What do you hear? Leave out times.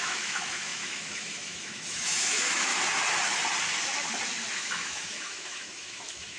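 Liquid poured into a hot iron karahi, hissing and sizzling in three loud surges that each start suddenly and slowly die down.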